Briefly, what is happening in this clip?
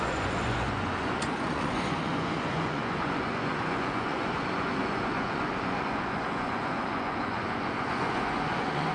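Large diesel fire-truck engines running with a steady heavy rumble.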